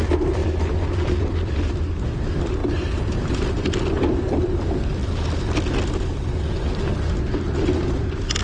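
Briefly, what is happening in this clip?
Running noise of a cyclocross bike being raced: tyres on the course and the chain and frame rattling, with sharp clicks now and then, under a steady low rumble of wind on the microphone.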